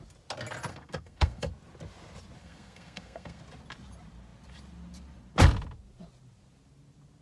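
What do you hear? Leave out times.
Clicks and rustling inside a car as someone climbs out.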